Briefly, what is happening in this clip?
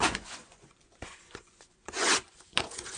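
Plastic shrink-wrap and cardboard of a sealed Panini XR football hobby box being torn open and crinkled by hand, in irregular rustling bursts, with a few dull knocks of the box being handled.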